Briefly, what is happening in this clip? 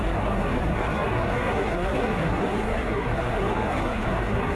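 Typhoon-force wind and driving rain blowing steadily and loudly, buffeting the microphone.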